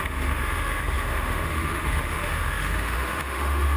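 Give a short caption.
Speedboat's outboard motor running at speed, heard up close at the transom, with water rushing and spraying off the hull. The engine pitch wavers and rises and falls several times as the boat crosses the chop.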